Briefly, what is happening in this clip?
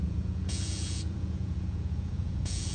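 Air-suspension valves on a lowered Toyota Vios venting air in three loud hissing bursts as the car drops lower, over a steady low hum.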